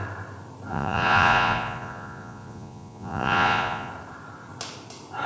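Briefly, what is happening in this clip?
A man breathing heavily in long, sighing breaths. The first breaths are loud and come quickly.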